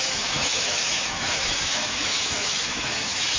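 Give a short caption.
Steam locomotive, USATC S160 No. 5197, moving off with its cylinder drain cocks open.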